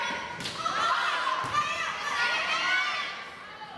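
Volleyball being struck during a rally: two sharp hits about a second apart, among players' high-pitched shouts and calls, in a large gymnasium.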